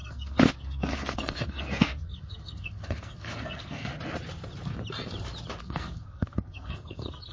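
Young chickens, pullets growing out of their baby feathers, peeping in quick runs of short high notes, with a few sharp clicks among them.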